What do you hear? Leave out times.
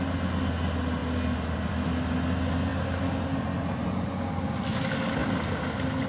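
Hyundai 220-9SH hydraulic excavator's diesel engine running steadily under load as the machine digs and lifts.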